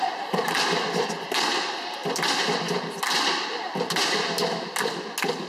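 A drum corps striking marching drums in unison: sharp, accented hits, irregularly spaced and roughly every half second, echoing through a large sports hall.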